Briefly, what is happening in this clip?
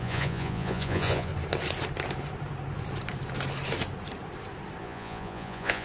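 Brown paper mailer bag being cut open with scissors and handled: irregular crinkling and rustling of stiff paper with sharp snips and crackles, over a low steady hum.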